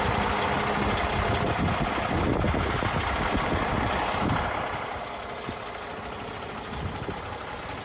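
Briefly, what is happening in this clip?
Peterbilt 389 semi truck's diesel engine running as the truck drives slowly.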